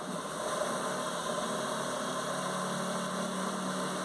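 Maruti 800's three-cylinder petrol engine idling steadily just after starting on a newly fitted battery.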